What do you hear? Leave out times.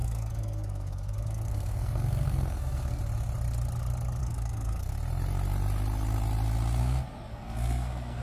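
Diesel engines of a Mahindra 575 DI tractor and a JCB backhoe running hard under load as the backhoe pushes the stuck, loaded tractor-trolley out of sand.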